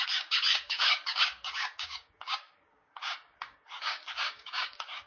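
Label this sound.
hand file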